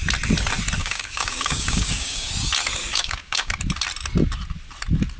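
Aerosol spray-paint can hissing as it sprays, cutting off about three seconds in, then a run of quick rattling clicks.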